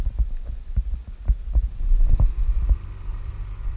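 Small boat under way: a steady low motor hum under irregular low thumps of wind buffeting the microphone.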